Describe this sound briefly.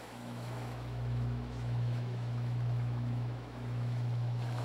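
A boat's engine running with a steady low hum, over the wash and splash of sea water.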